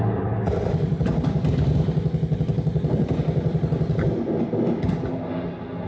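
Sound-art soundscape played through loudspeakers in the trees: a low, fast-throbbing engine sound like a motorcycle, strongest in the first two-thirds and thinning out about four seconds in, with scattered sharp clicks.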